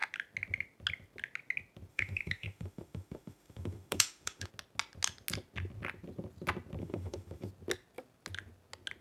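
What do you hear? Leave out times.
Budgerigar chirping and warbling in short wavering phrases, among many sharp clicks and taps.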